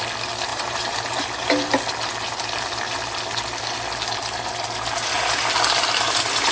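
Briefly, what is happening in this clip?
Steady bubbling and sizzling from a pot of garlic, hoisin and peanut butter sauce cooking on a hot plate, with a few clicks of a wooden spatula against the pot. A low steady hum runs underneath.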